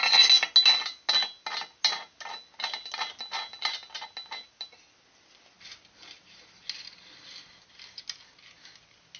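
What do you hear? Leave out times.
Aluminium extrusion pieces clinking against each other as they are handled.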